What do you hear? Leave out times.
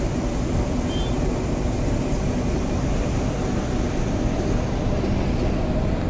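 Steady engine and road noise heard from inside a moving city bus.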